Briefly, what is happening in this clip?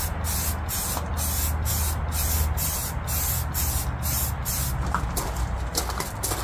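Aerosol spray can of Rust-Oleum gloss protective enamel spraying paint onto a riding-mower hood, a continuous steady hiss.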